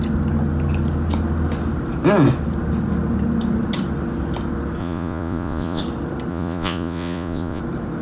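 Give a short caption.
A person chewing and biting into seasoned shrimp, with wet squishing mouth sounds and scattered small clicks and smacks.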